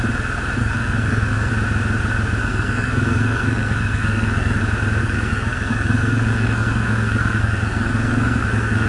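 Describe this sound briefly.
Snowmobile engine running steadily under way.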